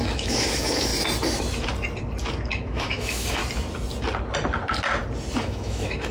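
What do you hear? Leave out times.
Close-up eating sounds: chewing a mouthful of braised kimchi, with small clicks of chopsticks and spoons against bowls.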